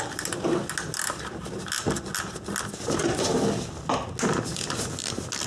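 Ratchet wrench clicking in repeated short runs as it turns out the mounting bolt of a crankshaft position sensor.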